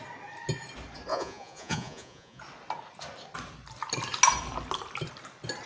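Sounds of eating at a table: scattered clinks of forks on plates and glasses, with water poured from a plastic bottle into a drinking glass in the second half.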